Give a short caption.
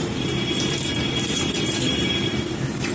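Wet eating sounds: rice and sambar squished and mixed by hand on a steel plate and chewed, with soft clicks, over a steady low hum.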